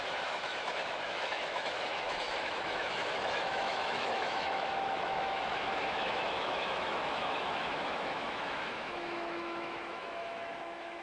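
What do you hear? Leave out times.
Rajdhani Express LHB passenger coaches rolling past, their wheels clattering over the rail joints in a steady rush of noise.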